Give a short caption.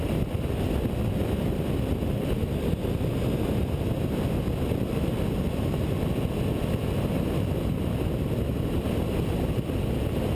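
Steady, loud wind rush and running noise of a Honda ST1300 motorcycle cruising at road speed, picked up by a camera mounted on the bike's fairing.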